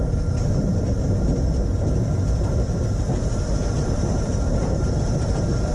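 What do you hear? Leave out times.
Taff Vale Railway No.85, a 0-6-2 steam tank locomotive, on the move, heard from on top of its boiler: a steady heavy rumble with a constant high hiss over it.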